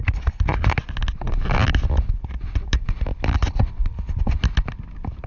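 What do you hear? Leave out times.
Wind buffeting a kayak-mounted camera microphone in gusty surges, with choppy water slapping the kayak's hull and scattered knocks and clatters.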